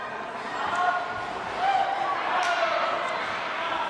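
Indistinct voices of people talking echo through a large sports hall, with an occasional faint thud.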